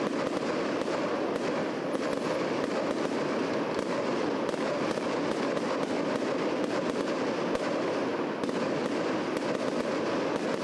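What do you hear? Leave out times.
Fireworks display.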